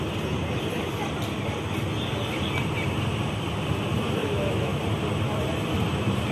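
Ganga Satluj Express passenger train running along the track, heard from on board: a steady rumble and rush of wheels and moving air with no let-up.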